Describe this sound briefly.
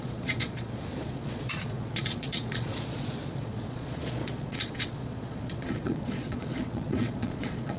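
Scattered light metallic clicks and taps of a socket and small terminal nuts as wires are fastened to a tractor generator's new voltage regulator.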